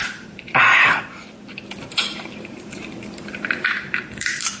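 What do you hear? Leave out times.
Close-up eating sounds of king crab legs: teeth biting and cracking the hard shell, with repeated sharp clicks and crunches, wet chewing in between.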